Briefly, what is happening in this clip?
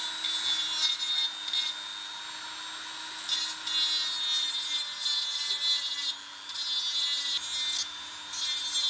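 Small high-speed rotary grinder running with a steady whine while its stone grinds the metal of a hard-drive actuator arm, with a harsh scraping rasp each time it bites.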